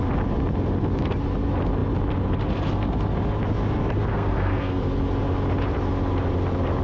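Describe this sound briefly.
Off-road vehicle engine running steadily while driving over sand dunes, its pitch shifting a few times, with wind noise on the microphone.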